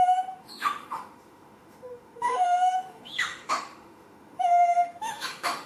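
A young macaque crying: three whining calls of under a second each, the middle one bending up and down in pitch, with short sharp cries in between.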